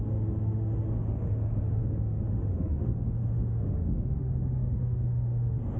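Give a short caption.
Suzuki GSX1250FA's inline-four engine running under way at steady road speed, its low note stepping up and down in pitch several times with throttle and gear changes, over a steady rush of wind and road noise.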